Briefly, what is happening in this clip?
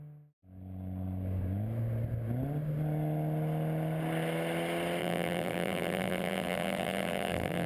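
The 2.0-litre turbocharged four-cylinder of a 2010 Volkswagen Golf R with a full 3-inch CTS exhaust, running at high revs and echoing in a road tunnel.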